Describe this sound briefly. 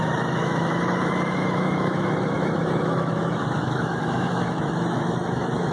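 A small engine running steadily while under way, with wind and road noise from travel along the street.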